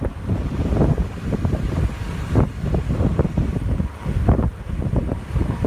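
Wind buffeting the microphone of a helmet-mounted camera on a moving two-wheeler, an uneven gusting rumble, with road and traffic noise underneath.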